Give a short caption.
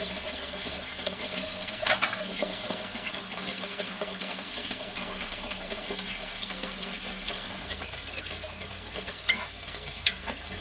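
Food sizzling as it fries in a pan, with scattered clicks and scrapes of a utensil stirring it.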